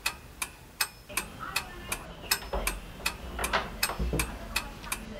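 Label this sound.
clock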